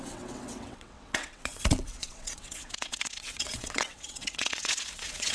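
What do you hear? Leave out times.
Blocks of gym chalk squeezed and crushed by hand in loose chalk powder: dry, crunchy crumbling in repeated bouts.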